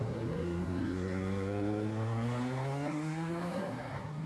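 Car engine accelerating hard through a single long pull, its pitch rising steadily for about five seconds before cutting off suddenly at the end.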